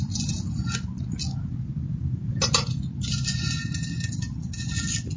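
Old, hardened toilet wax ring being scraped and picked off the porcelain outlet horn of a toilet: several short, faint scratchy scrapes, the longest about three and a half seconds in, over a low steady background rumble.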